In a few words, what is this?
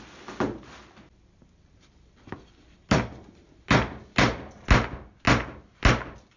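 hammer and chisel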